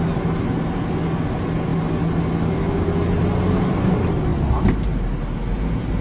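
Steady engine and road noise heard from inside a car driving on a highway, with a low hum that shifts pitch around four seconds in. A sharp knock comes about five seconds in, and a fainter click near the end.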